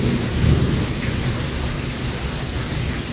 Soundscapes > Nature
STORM-Samsung Galaxy Smartphone, MCU Distant Rainshower, Thunder Rumbles Nicholas Judy TDC
A distant rainshower and loud thunder rumbles.